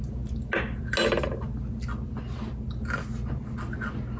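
Close-miked eating from a spoon: two sharp crunching snaps about a second in, the second louder, followed by quieter chewing and mouth clicks.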